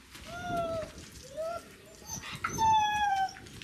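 Siberian husky whining: two short high whines in the first two seconds, then a longer, louder whine about three seconds in.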